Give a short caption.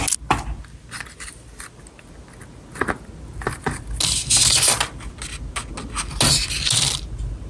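Cardboard medicine boxes and a foil blister pack of tablets handled on a desk.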